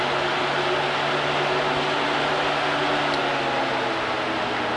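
Old electric A/C condenser fan from a 2009–2018 Ram 1500, a unit judged in need of replacement, running on direct 12-volt power from test leads: a steady rush of air over an electric motor hum. The hum stops right at the end as the power comes off.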